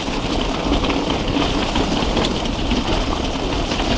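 Mountain bike rolling fast over a rough, wet trail: a steady low rumble of tyres and wind on the action camera's microphone, with continuous rattling of the bike.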